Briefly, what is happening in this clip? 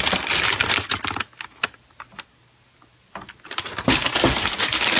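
Tissue paper crinkling and rustling as a sneaker box is opened and the shoes unwrapped, in long bursts with short pauses.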